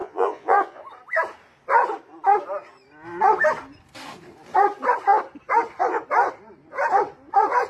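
Large dogs barking repeatedly in short, loud barks, about two a second, with a short gap a little under halfway through.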